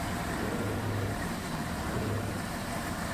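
Engine of a nori harvesting boat at work, running steadily with a low hum that wavers a little in pitch.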